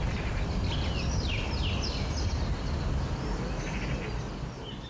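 Small birds singing in short phrases of high chirps and quick trills, heard over a steady low rumble of outdoor background noise.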